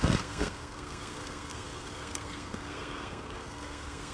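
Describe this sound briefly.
Small dry twigs being handled, snapped and stacked on newspaper.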